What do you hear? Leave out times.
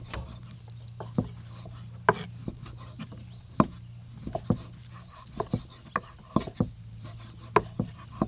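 A large knife slicing raw beef on a thick wooden chopping block, the blade knocking sharply on the wood at irregular intervals as pieces are cut off. A steady low hum runs underneath.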